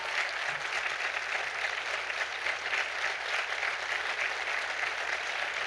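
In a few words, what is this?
applause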